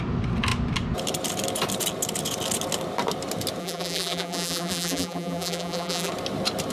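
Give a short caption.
Stainless-steel heat-treating foil crinkling and crackling as gloved hands unfold a packet around a just-hardened knife blade.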